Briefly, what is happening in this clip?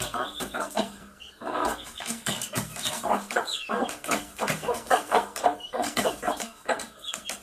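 Mother hens clucking in quick, repeated runs, calling their chicks to food.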